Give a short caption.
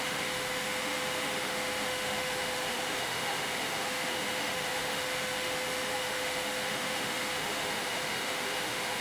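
Canister vacuum cleaner running steadily: an even rush of air with a constant whine from the motor.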